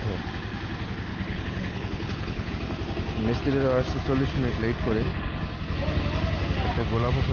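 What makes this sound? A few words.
engine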